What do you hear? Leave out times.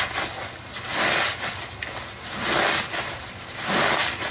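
A soapy sponge, heavy with foam, is squeezed by hand over and over. Each squeeze is a wet squelch of suds and water.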